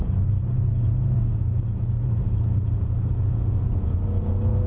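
Ecotec-swapped Mazda Miata's engine running under load at steady revs, heard from inside the open cabin. About four seconds in, its pitch starts to rise as the revs climb.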